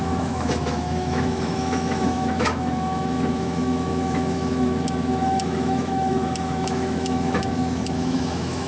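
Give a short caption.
PC200 hydraulic excavator's diesel engine running steadily, heard from inside the cab, with a constant whine over it. Several sharp clunks and knocks are heard as the bucket digs out a ditch in wet peat.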